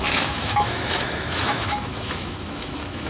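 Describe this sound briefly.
Hands working a spark plug wire and boot down among an engine's hoses and wiring loom: scattered faint clicks and rustling.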